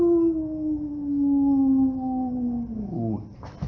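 A man's voice holding one long vocal note that slides slowly down in pitch, then drops away sharply about three seconds in. A short knock follows near the end.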